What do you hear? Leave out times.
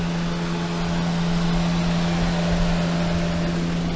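A steady low mechanical hum, holding one pitch, over an even wash of street background noise.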